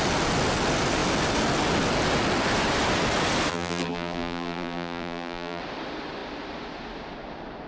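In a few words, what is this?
rocket engine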